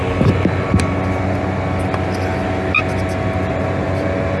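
Tennis balls bouncing and being struck on an outdoor hard court: a few short pocks early on and one sharper pock about three seconds in, over a steady low hum.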